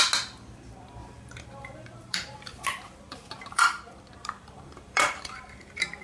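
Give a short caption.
Metal spoon clinking and scraping against an opened tin can and a ceramic bowl as canned fish in tomato sauce is scooped out. The clinks come irregularly.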